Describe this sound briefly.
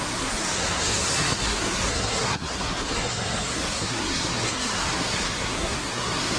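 Whitewater of a steep class 5 creek rushing and churning around a kayak, with the splash of paddle strokes and wind buffeting the microphone. A steady, dense rush throughout.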